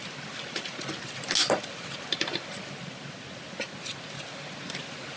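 Socket wrench and metal hand tools clinking against an aluminium engine block: one sharp metallic clack about a second in, then a few lighter clicks.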